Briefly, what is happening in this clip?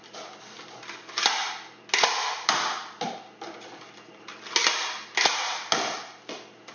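Nerf blaster being fired again and again with Nerf Missiles.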